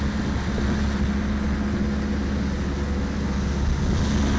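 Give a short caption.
Motorboat's Mercury 90 outboard engine running steadily at speed.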